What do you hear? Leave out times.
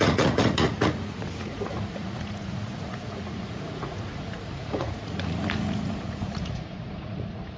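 Metal bowl knocked against the rim of an aluminium stockpot as vegetables are tipped into hot broth.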